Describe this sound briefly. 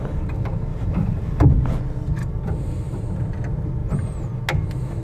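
Light clicks and taps of a servo cable and its small plastic plug being handled against a 3D printer's printhead mount.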